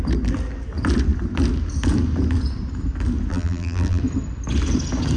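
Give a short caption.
Basketball bouncing on a hardwood court, with players running and calling out to each other, echoing in a large hall.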